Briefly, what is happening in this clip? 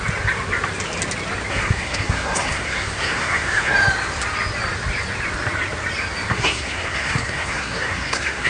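Fingers pressing and patting stuffed dough flat on greased butter paper.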